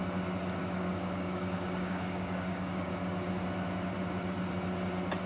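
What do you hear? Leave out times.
A steady, even mechanical hum with a fixed buzzing pitch, like a running motor or appliance.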